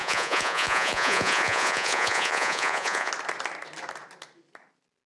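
Audience applauding, many hands clapping at once, fading away over about four seconds until the sound cuts off.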